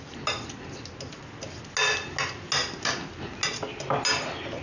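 Metal spoon stirring a thick, oily pickle mix in a glass bowl, clinking sharply against the glass several times, most often in the second half.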